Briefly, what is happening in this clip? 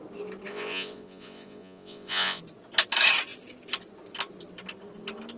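Clicks, knocks and rubbing as a wooden vase is handled and clamped between the metal chuck and tailstock of a woodturning lathe that is not running.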